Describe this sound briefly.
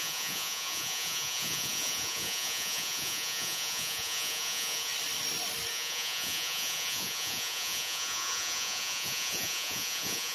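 Electric angle grinder with an 80-grit flap disc running steadily while sanding fiberglass body filler, a constant high motor whine over the rasp of the disc.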